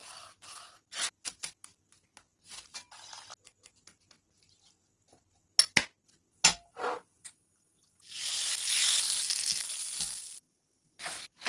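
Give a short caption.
Close-up food-preparation handling sounds: a metal spoon pokes through and tears the foil lid of a plastic curd cup, and a knife cuts a red onion, making scattered sharp clicks and scrapes with quiet pauses between them.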